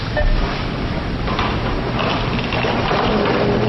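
Low room noise with a few faint clicks and taps.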